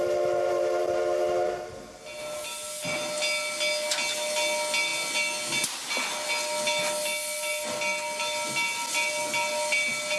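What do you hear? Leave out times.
Steam locomotive's chime whistle, a chord of several notes, blown in a series of blasts.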